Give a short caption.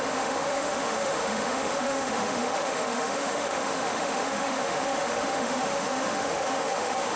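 Aircraft engine droning loudly and steadily, a constant hum with a faint high whine above it.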